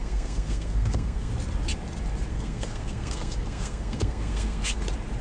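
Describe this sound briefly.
A stack of 2019 Topps Series 2 baseball cards being thumbed through by hand, card stock sliding and flicking off the stack in soft, scattered clicks.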